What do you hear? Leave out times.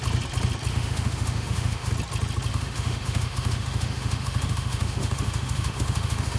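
1955 Ariel Cyclone's 650cc twin engine idling steadily, with an even, rapid beat of firing pulses.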